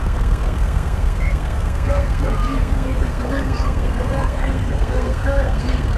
Red Way, York, UK - Farndale Show ... vintage tractor display ...
Farndale Show ... vintage tractor display ... lavalier mics clipped to baseball cap ... all sorts of everything ...